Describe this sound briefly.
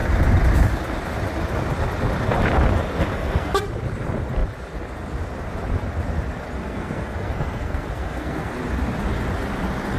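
Mercedes-Benz 4031 dump truck's diesel engine running while the tipper body is raised hydraulically.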